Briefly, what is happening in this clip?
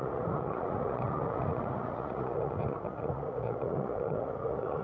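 A small motorcycle on the move, heard through an action camera's microphone: a steady, muffled rush of engine, wind and road noise.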